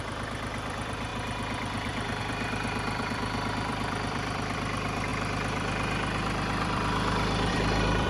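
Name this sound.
tractor engine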